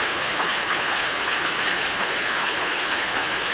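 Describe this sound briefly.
Steady rain falling, an even hiss that holds at the same level throughout with no let-up.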